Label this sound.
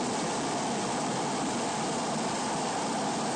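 balloon burner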